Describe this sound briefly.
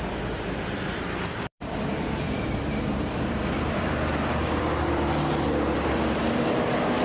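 Road traffic passing close by: the engines and tyres of a light truck, a minibus and motorcycles, a steady mix of low engine hum and road noise.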